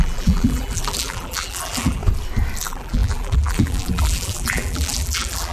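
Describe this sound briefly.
Close-up wet eating sounds: a mouthful of rice being chewed and rice mixed with potato curry squished by hand on a steel plate, in a string of short sticky clicks and smacks.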